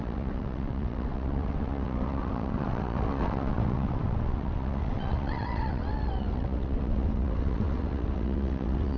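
Road traffic noise, a steady low rumble with one vehicle passing about two and a half to four and a half seconds in. A few short chirping tones come a little later.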